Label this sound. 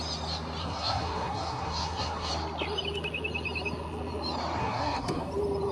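bird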